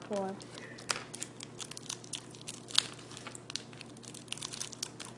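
Warheads sour candy wrappers crinkling and tearing as they are unwrapped by hand, an uneven run of small crackles with one sharper crackle about three seconds in.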